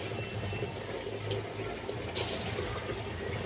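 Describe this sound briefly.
Corn fritter batter dropped by hand into hot cooking oil, the oil sizzling and bubbling faintly.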